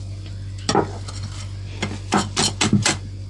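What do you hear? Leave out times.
Wire whisk beating thick cake batter in a glass bowl, the flour being worked into the mixture.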